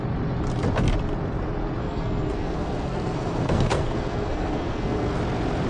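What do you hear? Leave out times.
Boat motor running steadily with a continuous low rumble, and a few brief knocks.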